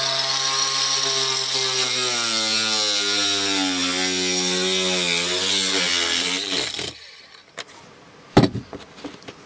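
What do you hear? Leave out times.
Angle grinder running as it grinds a raised fibreglass ridge flat on a boat deck, its pitch sagging as it is pressed into the work.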